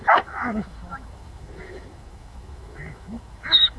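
A dog gives one loud, short bark about a third of a second in, with a softer short dog call near the end.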